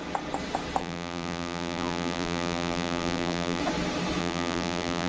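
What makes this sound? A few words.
background noise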